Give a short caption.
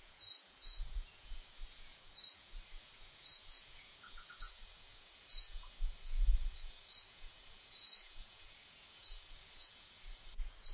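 A bird chirping: short high chirps, often in quick pairs or threes, repeating again and again over a faint steady high hiss.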